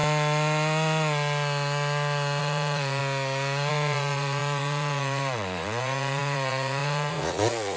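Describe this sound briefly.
Two-stroke chainsaw running at full throttle as it cuts through a log.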